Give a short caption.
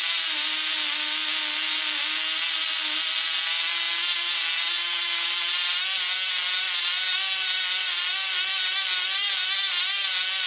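Cox .010 Tee Dee, a tiny two-stroke glow-plug model airplane engine, running flat out with its propeller: a loud, steady, high-pitched buzzing whine.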